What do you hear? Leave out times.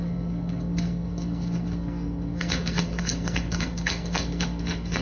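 A tarot deck being shuffled by hand.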